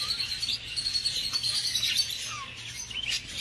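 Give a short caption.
Several budgerigars chattering and warbling together: a dense, continuous stream of fast chirps, clicks and squeaky twitters, over a faint steady low hum.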